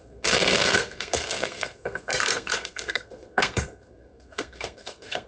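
Tarot cards being handled: a brief rush of shuffling about half a second in, followed by light clicks and rustles.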